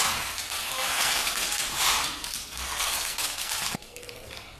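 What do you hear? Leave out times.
Leather Kolhapuri chappals creaking at every step.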